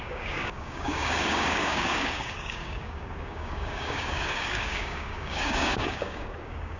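Lake water washing against the shore, two swells of noise that build and fade, with a brief sharp click near the end.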